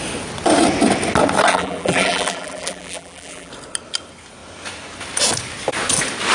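Hands and hand tools working on metal parts in an engine bay: clinks, short scrapes and rustling. They come in two clusters, about a second in and again near the end, with a couple of single clicks in between.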